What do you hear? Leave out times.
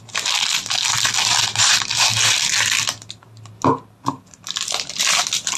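Candy wrappers, among them a Chupa Chups lollipop's wrapper, crinkling and tearing as they are unwrapped by hand.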